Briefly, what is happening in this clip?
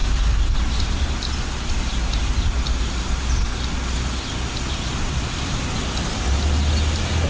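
Street traffic on a wet road: cars and trucks drive through an intersection with a steady low engine rumble.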